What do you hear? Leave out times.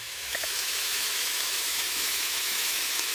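Meatballs and vegetables sizzling as they brown in the pot of a Krups Cook4Me multicooker.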